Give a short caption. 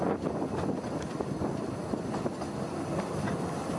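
Narrow-gauge steam train running: steady rumble and clatter of the locomotive and carriages on the rails.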